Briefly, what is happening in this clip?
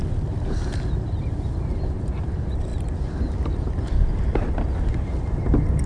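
Steady low rumble of wind buffeting a chest-mounted camera microphone out on open water.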